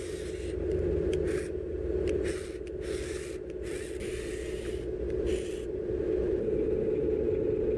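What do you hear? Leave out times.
Small remote-control tracked crawler running: a steady electric motor and gear hum with repeated short bursts of scraping as its tracks work down the metal ramp and through snow.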